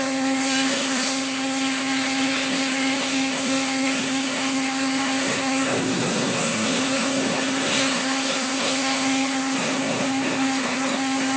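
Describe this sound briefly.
Steady running noise of foundry moulding-line machinery: a constant drone with a couple of higher steady tones under a broad hiss.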